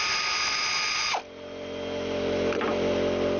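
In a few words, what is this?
power ratchet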